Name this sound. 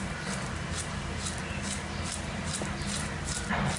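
knife slicing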